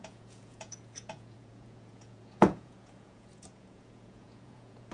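Small sharp clicks and ticks of a metal tool working tape off a small jade figurine piece, then one much louder sharp click a little over halfway through as a hard object is set down on a hard surface. Two more soft clicks come near the end.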